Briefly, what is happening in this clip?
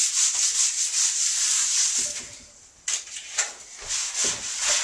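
Quick back-and-forth scrubbing strokes on a wooden butcher-block chopping board, with a gritty hiss from coarse kosher salt still on the wood.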